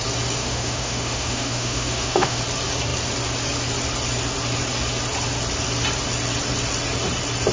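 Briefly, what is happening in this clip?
Thawed squid tubes being handled in a sink of water and set on a plastic cutting board, over a steady hiss.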